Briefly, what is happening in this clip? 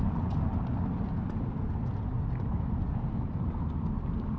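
Outdoor town-street ambience: a steady low rumble that eases slightly, with a few faint clicks like footsteps on cobblestone paving.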